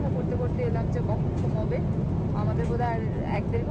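Steady low drone of an airliner cabin: engine and airflow noise, with a voice talking in the background.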